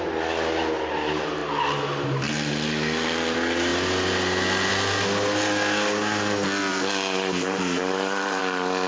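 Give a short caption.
Fiat 126's air-cooled two-cylinder engine driven hard in a race run, its note climbing under acceleration and dropping at each lift-off and gear change over and over. The sound jumps abruptly a few times.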